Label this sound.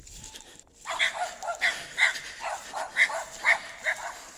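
dog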